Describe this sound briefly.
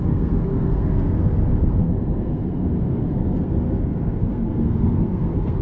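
A steady, low mechanical drone with a constant hum that does not change throughout.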